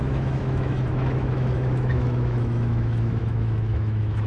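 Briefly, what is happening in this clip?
Tractor diesel engine running steadily under load, pulling a power harrow through dry soil.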